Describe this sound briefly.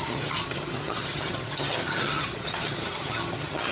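Mouth sounds of people eating momos, chewing and smacking, with scattered small clicks of a fork on metal bowls.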